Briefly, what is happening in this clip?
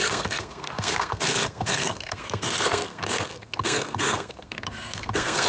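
Small geared motor of a cardboard toy ambulance running as it drives over gravel, a busy clatter of ratcheting gear clicks and crunching grit.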